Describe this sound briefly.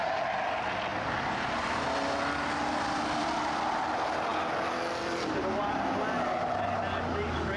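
Several Ford Crown Victoria stock cars racing on a dirt oval, their V8 engines revving together. The engine pitches rise and fall as the cars power down the straights, lift for the turns and pass by.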